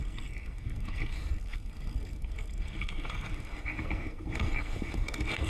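Water lapping against the hull of an anchored jet ski, with a few sharp splashes near the end as a hooked kahawai thrashes at the surface beside the hull.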